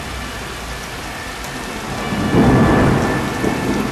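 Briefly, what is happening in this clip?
Heavy rain pouring steadily.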